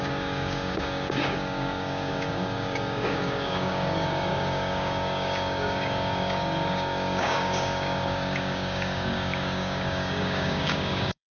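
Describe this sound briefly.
Steady mechanical hum holding several fixed tones, like a running engine or workshop machine.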